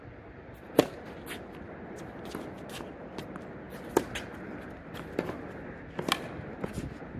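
Tennis rally on a hard court: sharp pops of racket strings hitting the ball, the loudest about a second in, then again after about four and six seconds. Fainter clicks of far-court hits, ball bounces and shoe scuffs come in between.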